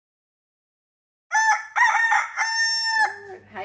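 A rooster crowing once, a cock-a-doodle-doo in three parts ending on a longer held note, breaking in suddenly after dead silence.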